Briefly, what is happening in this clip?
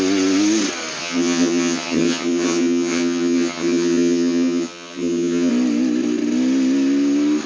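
Dirt bike engine revving up and down in repeated throttle bursts, dropping back briefly between them as the rider rolls off, with a few sharp knocks.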